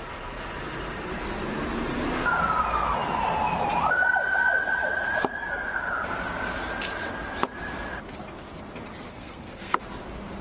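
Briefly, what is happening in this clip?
An emergency-vehicle siren passes over steady street traffic.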